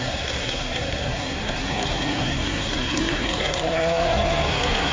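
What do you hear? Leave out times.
Sportbike engine pulling under throttle.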